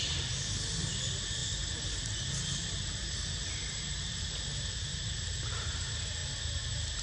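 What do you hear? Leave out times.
Insects trilling in a steady chorus, several high pitches held without a break, over a low rumble.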